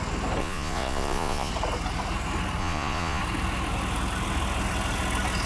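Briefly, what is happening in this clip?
Leopard 2 main battle tank's V12 diesel engine running steadily at low revs.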